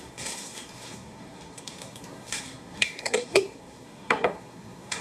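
Metal screw lid clinking against a glass sauce jar as it is screwed back on: a quick cluster of sharp clinks about three seconds in, then another knock a second later.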